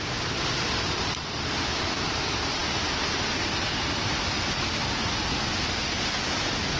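Steady, even hiss of water from rain and standing floodwater, with no breaks. A single brief click about one and a half seconds in.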